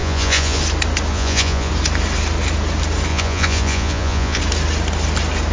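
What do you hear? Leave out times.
A paper banknote being folded and creased by hand: faint, irregular crinkles and sharp crackles of the note's paper, over a steady low hum.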